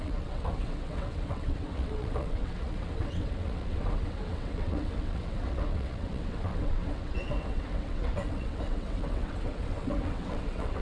In einer großen Buchhandlung. Fahrt durch die Abteilungen mit der Rolltreppe.
Inside a big book store in the morning. Driving through the departments on moving staircases.
Projekt - Stadtklang//: Hörorte - topographic field recordings and social ambiences